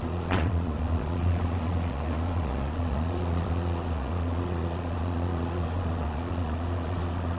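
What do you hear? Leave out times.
Hitachi Zaxis 670 excavator's diesel engine and hydraulics running steadily under load while it digs, with whine tones that shift as the arm works.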